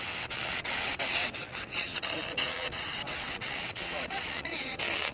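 Spirit box sweeping through radio stations: a steady hiss of radio static broken by a click about four times a second, with brief snatches of broadcast voices.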